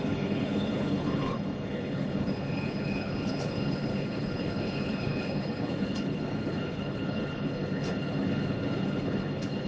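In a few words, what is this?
tram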